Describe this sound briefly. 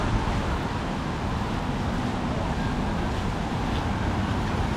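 Steady street traffic noise from passing cars.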